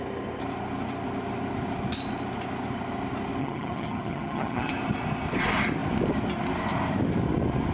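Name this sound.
railway motor car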